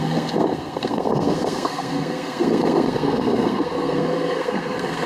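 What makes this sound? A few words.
car engine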